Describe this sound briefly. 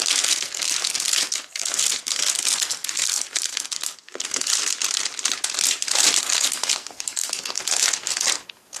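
Metallized anti-static bag crinkling and rustling as a motherboard is slid out of it.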